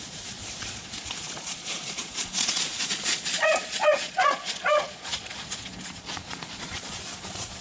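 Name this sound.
dog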